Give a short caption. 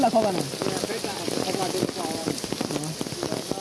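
Steady rain falling, with many separate drops striking close by; faint voices now and then.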